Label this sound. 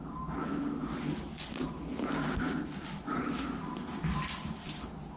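whisper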